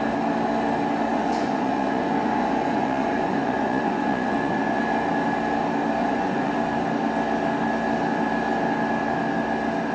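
Air compressor running steadily: a constant motor and pump hum with a fast low throb underneath.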